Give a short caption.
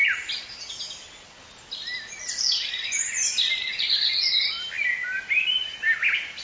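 Wild birds chirping and singing in bouts of quick calls and trills, with quieter stretches between them.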